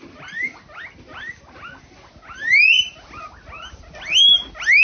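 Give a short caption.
Several guinea pigs wheeking.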